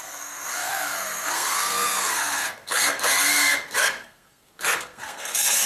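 Cordless drill/driver driving a square-drive drywall screw through half-inch drywall into wood, fastening the bottom flange of a grab bar. A run of about two seconds with the motor pitch rising and falling under the trigger, then several short bursts.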